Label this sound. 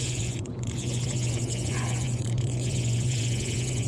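fishing reel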